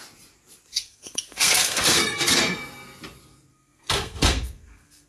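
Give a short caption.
Ignis kitchen oven door swung open with a thump.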